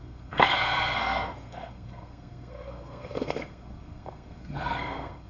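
A person drinking from a bowl with three breathy slurps or sips: a loud, longer one about half a second in, then two shorter, softer ones.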